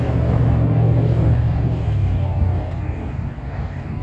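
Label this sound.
vehicle engine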